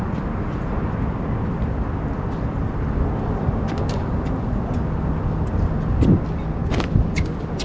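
Steady low rumble of outdoor background noise, with scattered sharp pops of pickleball paddles striking the ball, the loudest about six and a half seconds in.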